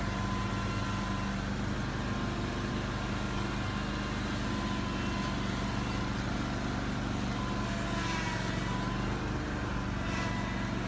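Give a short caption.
Scag Cheetah 61-inch, 34-horsepower zero-turn mower running steadily under mowing load, a constant engine drone with a thin high whine held over it.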